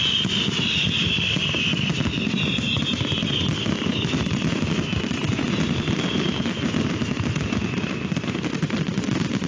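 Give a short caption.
Aerial bomb fireworks going off in a continuous barrage of sharp bangs and crackle over a low rumble.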